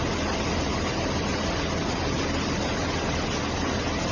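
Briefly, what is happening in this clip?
Steady rumble and hiss of an idling car engine, with a few faint clicks and knocks from objects being handled.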